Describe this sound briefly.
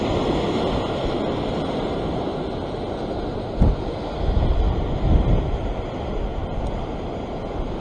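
Ocean surf washing and breaking over rocks in a steady rush that swells and ebbs, with wind buffeting the microphone.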